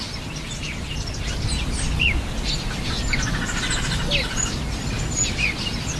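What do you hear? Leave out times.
Wild birds calling, many short chirps and whistles scattered throughout, over a faint low hum.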